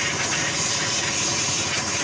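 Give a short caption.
Compressed-air spray gun hissing steadily as silver chrome solution is sprayed onto a steel wheel, over the steady hum of an air compressor running.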